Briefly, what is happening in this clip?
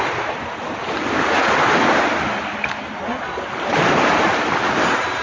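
Waves washing onto the shore.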